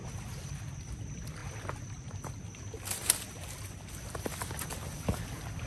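Water lapping at the river's edge over a steady low rumble of wind, with scattered small clicks, a brief sharp tick with a hiss a little past halfway, and another tick near the end.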